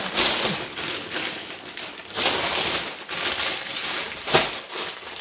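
Plastic bags of LEGO pieces crinkling and rustling as they are picked up and sorted through by hand, with one sharp, louder crackle a little under four and a half seconds in.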